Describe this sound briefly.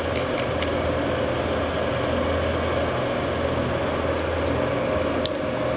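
Steady mechanical hum and hiss, like a fan or air conditioner running, with a few light clicks scattered through.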